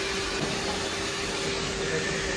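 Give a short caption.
Steady rushing air noise from a motor-driven blower such as a hair dryer or air conditioner, with a steady hum beneath it.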